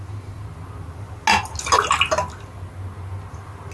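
Short clinks and liquid glugs of a glass of milk being handled, in a brief cluster about one and a half seconds in, with one small click near the end.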